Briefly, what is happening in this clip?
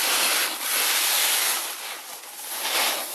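Snowboard sliding and carving over snow.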